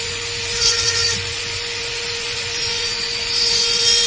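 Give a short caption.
Jeweller's rotary handpiece with a small burr running with a steady whine. A scratchy grinding sound comes and goes as the burr is pressed against the edges of a brass bracelet link.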